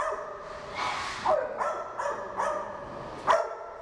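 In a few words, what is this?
dog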